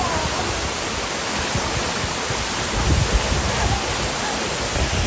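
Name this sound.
waterfall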